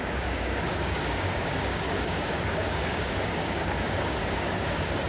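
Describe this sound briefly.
Steady rush of running water from a rocky jungle river.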